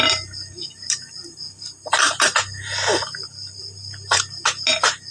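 Short sucking slurps as cooked snail meat is sucked out of the shells, once near the start and again about halfway through, with scattered small clicks of shells and fingers. Crickets chirr steadily in the background.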